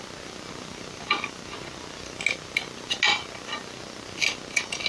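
Light, irregular clicks and scrapes of a metal screwdriver tip poking at a loudspeaker driver's frame and spider, the loudest about three seconds in and a quick cluster near the end.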